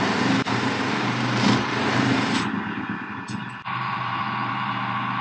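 Electric polishing motor running steadily with a knife blade pressed against its spinning polishing wheel, a final polish with a fine paste. The blade rubs with a hissing noise for the first few seconds, which eases off about three seconds in, leaving the motor's steady hum.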